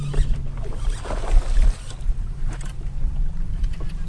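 Electric trolling motor humming steadily, its pitch stepping up about three and a half seconds in. Wind buffets the microphone, with a few short splashes and knocks.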